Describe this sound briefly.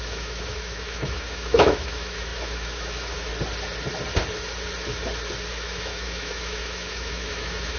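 Chuck roast and onions searing in an Instant Pot's stainless inner pot on the sauté setting: a steady low sizzle, with a few scattered clicks and knocks.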